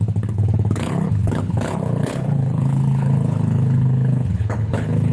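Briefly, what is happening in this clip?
KYMCO Xciting S scooter engine running through an open-pipe mid-pipe exhaust: a steady, fast-pulsing idle.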